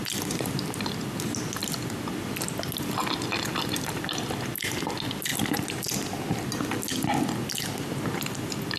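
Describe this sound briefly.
Close-miked chewing and wet mouth clicks, irregular, from someone eating a plate of fried croaker fish, potatoes and red cabbage.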